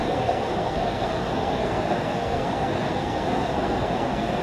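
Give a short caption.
Steady rush of water pouring through a river spillway, an even, unbroken noise.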